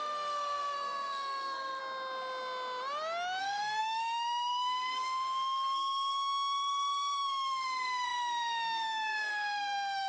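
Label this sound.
siren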